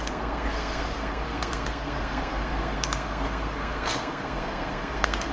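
8 mm metric hand tap being turned in a T-handle tap wrench, cutting threads in a mill table: small sharp clicks in twos and threes every second or so over a steady low hum.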